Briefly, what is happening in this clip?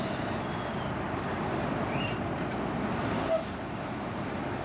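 Semi-truck tractor-trailers moving slowly across a yard: diesel engines running and tyres and trailers rolling on pavement.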